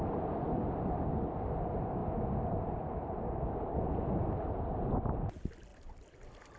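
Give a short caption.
Heavy wind buffeting the microphone over waves washing around a sea kayak being paddled through choppy water, picked up from the kayak's deck.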